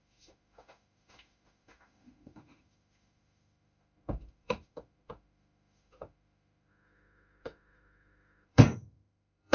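Hammer striking a chisel to split the halves of a 1972 Bolens Husky 1256 snowblower gearbox, held together by gasket sealant: a few light taps, then two hard blows about a second apart near the end, each with a short metallic ring.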